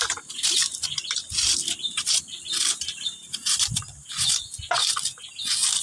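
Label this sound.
knife cutting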